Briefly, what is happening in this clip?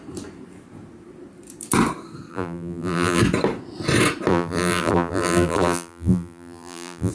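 Scissors cutting through stretch velvet fabric in several runs of short, quick snips, with the cloth being handled between runs.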